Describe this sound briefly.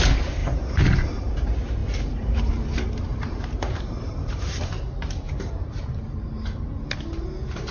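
Front door being unlatched and swung open.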